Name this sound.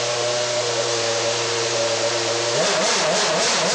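race car engine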